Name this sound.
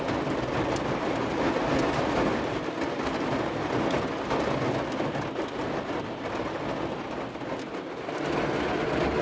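rain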